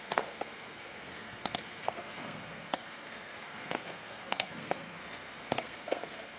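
Computer mouse clicking irregularly, about a dozen single and double clicks, as points are placed with Photoshop's pen tool to make a selection.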